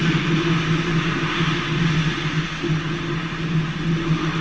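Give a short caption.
Ice rink ambience: a steady low machinery hum, with the faint noise of the game from the far end of the ice over it.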